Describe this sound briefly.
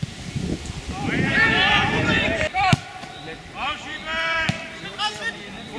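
Players shouting to each other on a football pitch.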